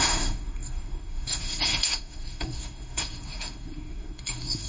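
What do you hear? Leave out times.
Small lathe motor spinning a pool cue shaft, running with a steady whine.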